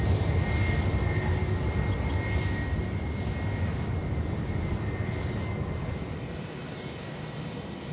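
Airbus A320-232 turbofan engines (IAE V2500) at taxi power as the airliner rolls onto the runway: a low rumble with a thin, steady high whine. The sound eases off about six and a half seconds in.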